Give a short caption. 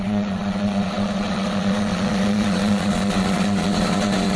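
25 hp outboard motor on a small rigid inflatable boat running at full throttle.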